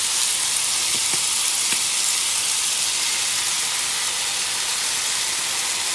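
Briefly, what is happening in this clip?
Meatballs, mushrooms and onions sizzling steadily in a hot frying pan as barbecue sauce is squeezed over them.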